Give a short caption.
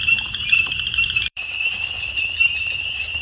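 Chorus of frogs, ornate chorus frogs among them, calling as a dense run of high, quick peeps.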